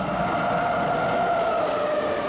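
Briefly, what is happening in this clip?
EP09 electric locomotive hauling an InterCity express through a station at speed without stopping. The locomotive's whine builds.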